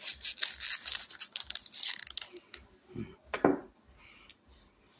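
Topps baseball card pack wrapper being peeled open and crinkled by hand: a dense crackling rustle for about two and a half seconds, followed by two short low thumps.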